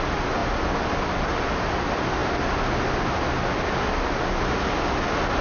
Soundscapes > Other
Multiple foghorns can be heard, all quite distant and with a bit of natural reverb. The recorder was placed near the side of the ship, so the wash can be heard clearly too.
fog, ship